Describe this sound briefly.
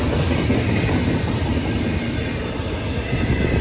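Double-stack intermodal freight train rolling past: a loud, steady rumble of well-car wheels running on the rails.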